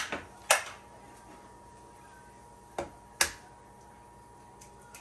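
A quick run of sharp clicks and knocks from handling at the stove, then two sharp taps about half a second apart near the middle: an egg being knocked against the rim of a frying pan to crack it. A faint steady hum runs underneath.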